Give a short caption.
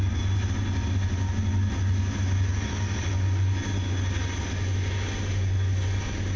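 Freight train rolling past: a loud, steady heavy rumble from the train and its cars.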